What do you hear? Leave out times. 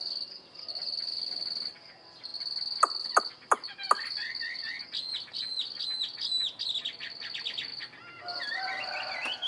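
Chinese hwamei singing: loud, varied whistled phrases with quick up-and-down slurs, coming in bouts with short gaps.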